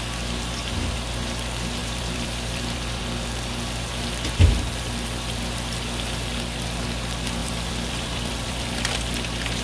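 Chili of ground meat and chopped peppers sizzling steadily on a Blackstone griddle's hot flat-top, with one brief low thump about four and a half seconds in.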